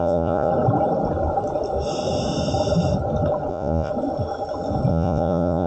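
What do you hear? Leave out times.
Scuba diver breathing through a regulator underwater.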